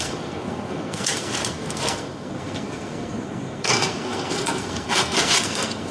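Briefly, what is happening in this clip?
Metal parts and tools being handled: clinks and scrapes in four short spells, over a faint steady hum.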